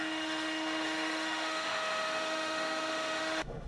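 Handheld electric heat gun running steadily, its fan motor humming and blowing hot air onto the end of a vinyl bilge hose to soften it. It cuts off shortly before the end, followed by a few low knocks as the hose is worked onto a fitting.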